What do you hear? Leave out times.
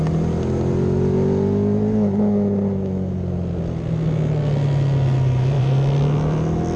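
Onboard sound of a classic racing motorcycle engine at speed on a circuit. Its pitch climbs under throttle and falls back as it slows for each corner, several times over, with a steady rush of air noise underneath.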